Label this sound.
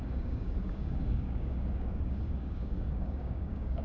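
engine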